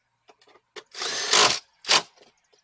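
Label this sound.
power drill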